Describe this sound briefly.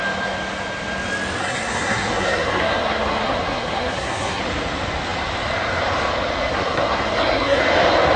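Jet airliner engines running.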